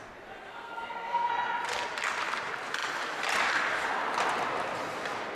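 Ice hockey play resuming after a faceoff in an indoor rink: skates scraping the ice and sticks knocking against the puck and boards, several sharp knocks in the second half, over the low noise of the crowd. A drawn-out call from a voice comes about half a second in.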